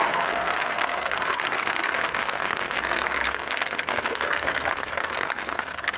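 Crowd in the stadium stands applauding, a dense steady patter of many hands clapping, with a few faint cheers near the start.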